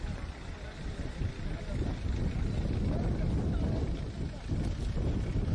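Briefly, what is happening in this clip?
Wind buffeting the microphone.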